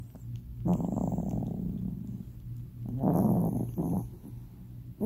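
A sleeping pet breathing noisily, snoring or purring with each breath: three breath sounds, the first long and fading, over a steady low hum.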